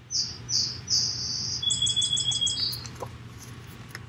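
A songbird singing: three short high notes, then a quick trill of rapid repeated notes about two seconds in.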